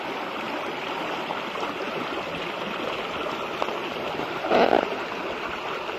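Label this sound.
stream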